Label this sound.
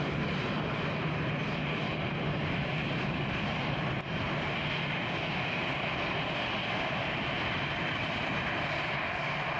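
jet engine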